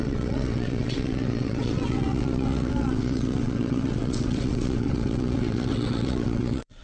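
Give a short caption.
Diesel engine of a river passenger launch running steadily: a loud, even drone with a rapid throb.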